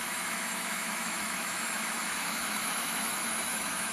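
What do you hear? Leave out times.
Food processor motor running steadily, its blade beating buttercream of icing sugar, butter and milk.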